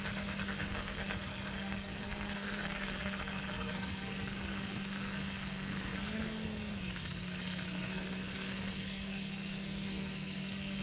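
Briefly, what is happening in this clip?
Drone's electric motors and propellers humming steadily, with a thin high whine above.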